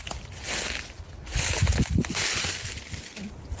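Rustling and crunching in dry leaf litter and brush, as of footsteps, loudest with a few heavy thuds about two seconds in.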